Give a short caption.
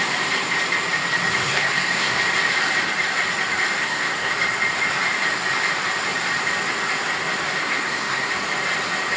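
Textile mill machinery running, a loud continuous mechanical din with a steady high-pitched whine running through it.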